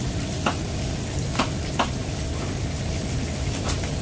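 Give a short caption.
Two flour-coated whole sea bass shallow-frying in hot oil in a frying pan: a steady sizzle with scattered small pops and crackles.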